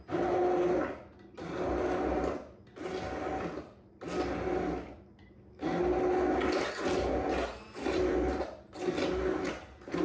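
Hand-held immersion blender running in short on-off pulses, about a second each, with a brief pause about four and a half seconds in and a longer steady run near the end. It is mashing slow-cooked apples into applesauce in a crock pot.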